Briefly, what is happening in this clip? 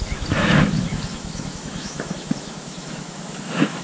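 Spinning reel being cranked to retrieve a lure.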